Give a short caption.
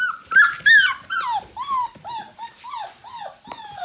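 Five-week-old Portuguese Water Dog puppies yipping and squealing as they play-fight, in runs of short, high, falling cries that come in four bursts.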